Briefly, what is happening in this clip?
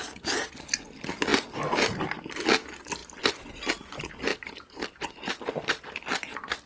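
Close-up chewing of kimchi-wrapped noodles: wet crunching of the fermented napa cabbage leaf with soft, squishy chewing of the noodles, in many short, irregular crunches.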